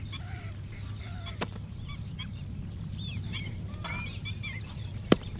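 Birds chirping and calling over a low steady rumble. There are two sharp clicks, a light one about one and a half seconds in and a louder one near the end, as a metal spatula strikes the iron tawa.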